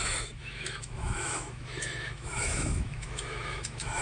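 A few short puffs of breath, the loudest near three seconds in, over a low rumble of handling noise while a clamp-on underhood work light is fitted to the lip of a truck hood.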